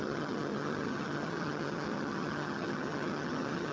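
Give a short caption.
Daejeon Metro Line 1 electric train heard from inside the car as it pulls away from a station and speeds up into the tunnel.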